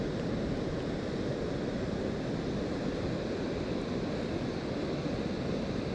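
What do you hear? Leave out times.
Steady rush of water pouring over a wide, low river waterfall, an even noise that holds without change.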